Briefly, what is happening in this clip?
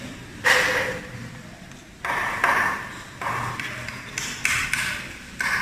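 Irregular taps and knocks from the nails being worked out of a wooden crucifix to free the figure of Christ.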